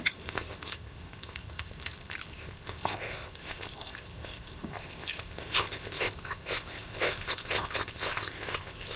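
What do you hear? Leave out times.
Close-miked chewing with frequent crunches and sharp clicks, from two people eating chicken liver and gizzard adobo with cucumber and tomato salad, over a faint steady low hum.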